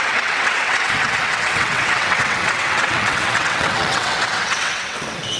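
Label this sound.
applause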